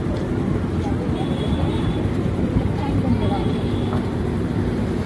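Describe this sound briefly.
Street traffic noise with a car engine running close by and people talking.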